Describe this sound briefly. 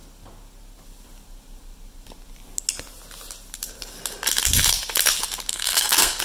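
Foil wrapper of a 2021 Panini Mosaic NFL card pack being crinkled and torn open.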